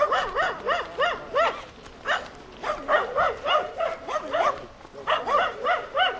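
A dog barking repeatedly in quick runs of several barks, about three or four a second, with short pauses between runs.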